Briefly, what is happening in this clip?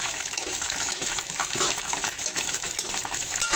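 Chicken pieces cooking in tomato sauce in a pan, sizzling with a steady hiss, while a metal spoon stirs them, with a few sharp clinks of the spoon against the pan.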